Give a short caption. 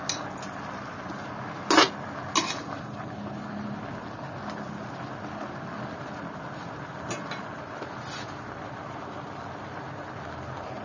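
A metal spatula scrapes and clinks against an electric wok as Chinese kale is stir-fried, giving about twenty irregular sharp knocks over a steady frying sizzle.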